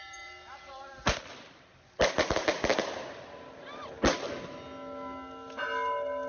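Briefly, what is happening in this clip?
Church bells ringing in several steady tones, broken by sharp firework bangs.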